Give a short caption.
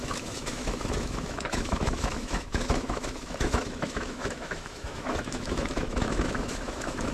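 Mountain bike riding fast over rough trail: a steady rush of tyre and riding noise with the bike rattling over bumps in many small clicks and knocks.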